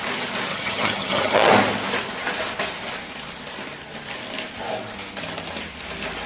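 Plastic Kurkure snack packets crinkling and crackling as two are torn open by hand, loudest about a second in.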